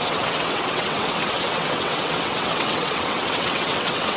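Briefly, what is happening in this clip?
Steady rain falling, an even hiss that holds without pause or change.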